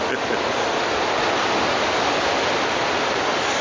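Distant surf breaking along an open ocean beach: a steady, even rushing wash.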